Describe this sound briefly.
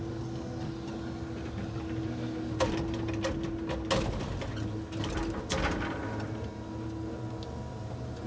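Timber truck's hydraulic loader crane at work: a steady drone of the engine and hydraulic pump, with several loud wooden clunks as the grapple handles and sets down heavy log mats.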